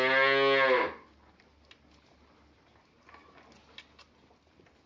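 A single low moo from cattle, about a second long and held at a steady pitch, with faint soft ticks afterwards.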